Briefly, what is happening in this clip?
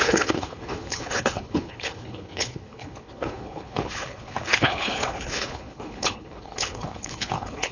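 Close-miked crunching and crackling of crispy fried chicken breading, in many short crisp crackles, as pieces are handled, torn and eaten.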